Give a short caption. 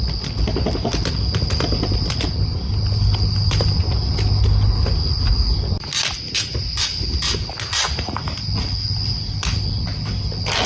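Wood fire crackling, with irregular sharp pops scattered through it.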